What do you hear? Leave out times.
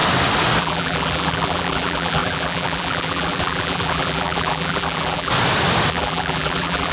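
Gentle waterfall on a stream, water pouring and splashing in a steady, unchanging rush.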